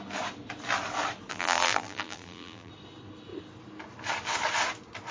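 German Shepherd puppy digging at a doormat, its claws scraping the mat in quick strokes. The scraping comes in two bouts, the second starting about three and a half seconds in.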